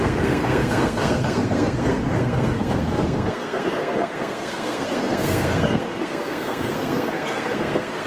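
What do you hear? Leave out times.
Double-stack intermodal freight train of well cars rolling past close by: a steady loud rumble with wheels clicking over the rail joints.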